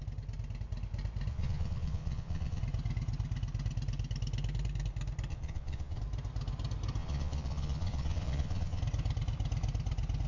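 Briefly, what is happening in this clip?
Harley-Davidson V-twin motorcycle engine running at low revs while the bike is ridden slowly, with a steady, fast low pulse.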